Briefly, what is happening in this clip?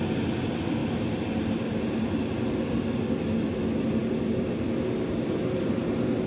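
Jet engines of an Airbus A320neo airliner running steadily on the runway: a continuous rumble with a steady hum and a faint high whine, holding an even level without spooling up.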